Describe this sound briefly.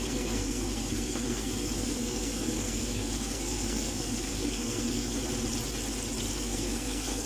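Battered chicken pieces deep-frying in hot oil in a shallow pan.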